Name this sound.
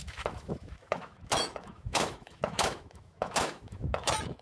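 gunfire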